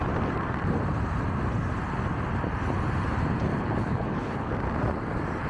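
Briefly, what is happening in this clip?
Steady low rumble of a car driving at speed, with wind buffeting the microphone.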